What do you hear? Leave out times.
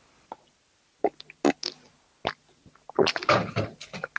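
A person taking a sip of water: a few faint, separate clicks and gulps.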